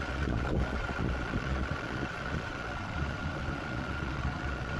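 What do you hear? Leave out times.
Vehicles running on a road, mixed with uneven gusts of wind buffeting the microphone. A faint steady high whine runs underneath.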